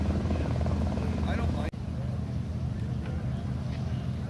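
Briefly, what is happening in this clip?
Republic Seabee amphibian's pusher piston engine running at low taxi power on the water, a steady drone.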